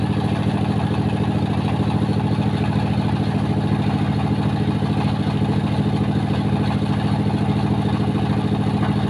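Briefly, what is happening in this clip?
Concrete-block (batako) press machine running, its motor driving the belt pulley with a loud, steady drone.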